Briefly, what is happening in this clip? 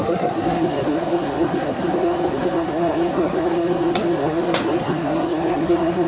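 A 700-watt microwave oven running with a steady hum and a held low tone, while the wall meter shows it drawing about 1300 watts.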